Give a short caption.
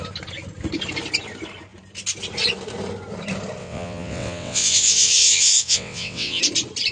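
Budgerigars chattering and chirping in short, irregular high-pitched bursts.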